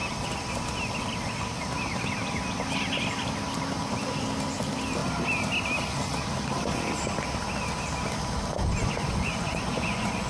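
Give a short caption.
A ridden horse's hoofbeats walking on grass turf, a soft steady rhythm.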